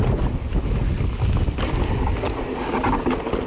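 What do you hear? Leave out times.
Wind buffeting the microphone of a chest-mounted action camera as a mountain bike rolls fast over a rocky dirt trail, with many short rattles and knocks from the bike and tyres over the rocks.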